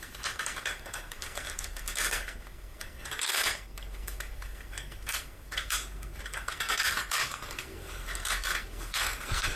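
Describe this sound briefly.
Marbles clicking and rattling as they roll down a wavy wooden marble track and through a ribbed plastic pop tube into a toy vehicle.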